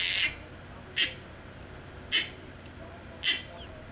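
Short breathy voice sounds: a longer one that ends about half a second in, then three brief ones about a second apart.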